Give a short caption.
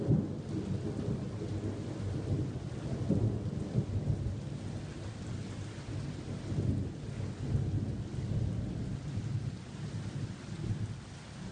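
A long roll of thunder over steady rain.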